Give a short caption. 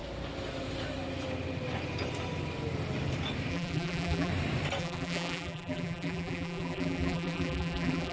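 Vehicle engines running on a steep, rough dirt road, from a motorcycle and a small truck working uphill.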